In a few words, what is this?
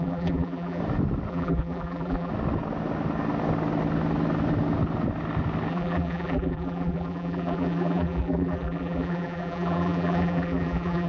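engine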